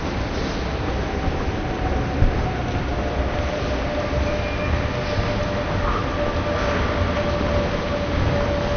2022 trainstation atmopheric+rolltreppe 001
field recording at a train station with escalator sounds
ambiance, ambient, escalator, field-recording, passenger-train, rail, railroad, railway, train, train-station